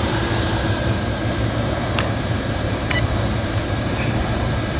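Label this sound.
mechanical hum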